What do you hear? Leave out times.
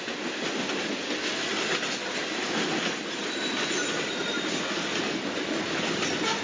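Train cars rolling past close by with a steady clickety-clack of wheels over rail joints, and a few brief faint wheel squeals.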